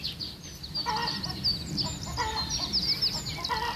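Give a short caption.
Outdoor birdsong.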